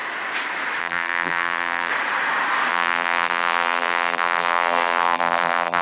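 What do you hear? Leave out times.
A passing vehicle.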